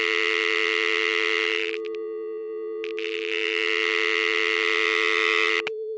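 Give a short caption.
Telephone dial tone: a steady two-note hum held without a break.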